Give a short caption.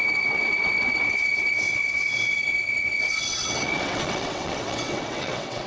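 Steel wheels of a historic tram squealing steadily on a curved track as it approaches and passes.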